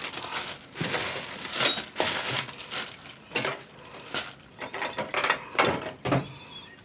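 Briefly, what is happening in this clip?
Makeup products being rummaged through and handled: irregular small clicks, knocks and rattles of containers, with some rustling.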